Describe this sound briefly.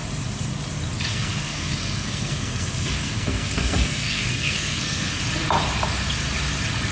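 Marinated soya chaap pieces sizzling and crackling as they shallow-fry in hot oil in a kadai.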